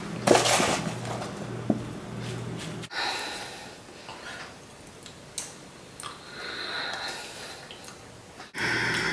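Rustling and light scraping of potting soil being handled and dropped into a glass terrarium container, with a louder gritty burst about half a second in. A low steady hum runs under the first and last parts and cuts out abruptly in the middle.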